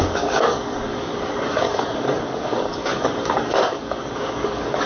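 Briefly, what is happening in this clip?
A cardboard toy-kit box being opened by hand: scattered clicks, taps and scrapes of cardboard and plastic packaging.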